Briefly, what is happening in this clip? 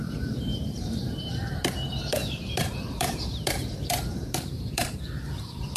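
A heavy knife chopping through large striped catfish on a wooden chopping block.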